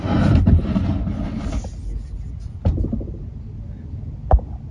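Handling noise from a handheld camera being moved back from the stone: rustling and rubbing for about two seconds, then two light knocks, the second louder, near the end.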